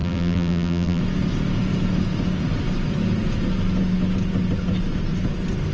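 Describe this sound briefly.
John Deere tractor's diesel engine running steadily under way, its pitch and loudness holding even, heard from inside the cab.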